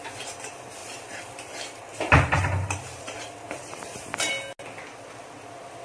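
Metal spatula stirring spiced masala in a kadai, with a heavy thump about two seconds in and a short ringing metallic clink a couple of seconds later.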